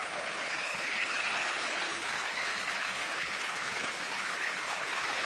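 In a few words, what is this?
applause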